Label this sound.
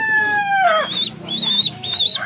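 rooster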